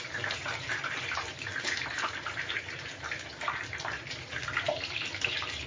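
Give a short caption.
Chicken patties shallow-frying in hot oil in a pan: steady sizzling and crackling of the oil.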